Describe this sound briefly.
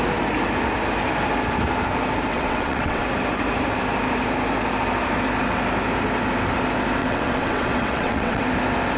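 Steady humming noise with a few faint held tones and occasional faint clicks.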